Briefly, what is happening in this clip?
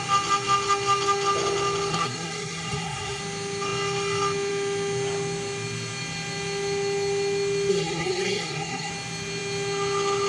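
CNC router spindle whining steadily as a small engraving bit cuts into a brass plate.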